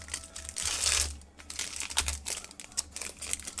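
Foil wrapper of a Panini Elite basketball card pack crinkling and tearing as it is ripped open by hand, loudest about a second in.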